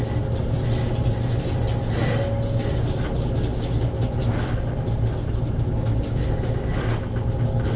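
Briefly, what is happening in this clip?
Electric drain-cleaning machine running steadily, spinning its spiral steel cable down a clogged trench drain line.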